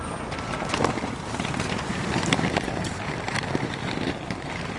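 Skateboard wheels rolling over brick paving in a steady rough rumble, with several sharp clacks, and wind on the microphone.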